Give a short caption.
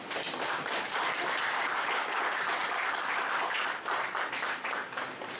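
Audience applauding.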